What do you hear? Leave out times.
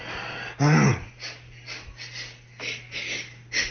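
Breathing and sniffing close to the microphone.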